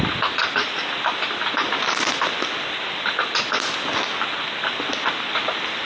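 Computer keyboard keys and mouse buttons clicking: a scattering of light, irregular clicks, with two sharper clicks about two seconds and nearly four seconds in.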